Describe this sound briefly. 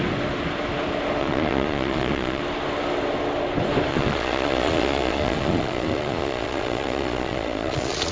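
A vehicle driving on a dirt road.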